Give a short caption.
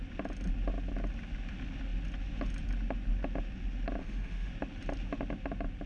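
A steady low rumble with many irregular clicks and creaks throughout, as of some mechanism or gear working.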